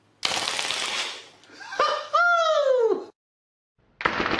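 Armorer Works M712 gas blowback airsoft pistol firing on full auto: a rapid burst about half a second in, and another burst starting near the end. Between them come a single sharp click and a short pitched whine that falls in pitch.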